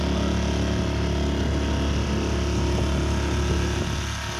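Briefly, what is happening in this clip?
Outboard motor of a small folding boat running steadily under way.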